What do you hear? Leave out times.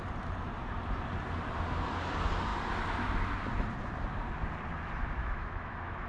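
Road traffic at a railroad grade crossing.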